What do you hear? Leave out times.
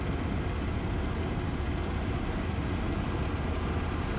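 Several Liugong single-drum road rollers running together as they drive in a column, their diesel engines making a steady, loud, low rumble.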